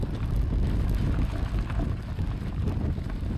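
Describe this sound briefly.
Loud wind rumble on the microphone of a camera riding along on a mountain bike in motion, with a few faint clicks.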